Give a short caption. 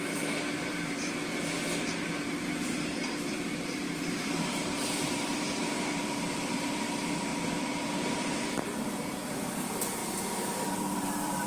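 Automatic car wash heard from inside the car: water spraying and sheeting over the car with the steady hum of the wash machinery.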